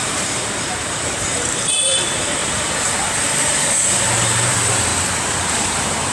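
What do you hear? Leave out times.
Street traffic noise with vehicle horns.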